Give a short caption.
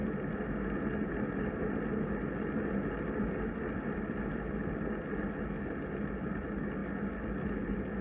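Steady rush of wind and road noise from a bicycle ride.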